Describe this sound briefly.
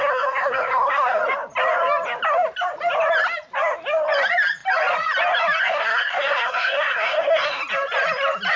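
A pack of beagle bitches baying continuously in overlapping voices. The dogs are holding wild boar at bay (au ferme).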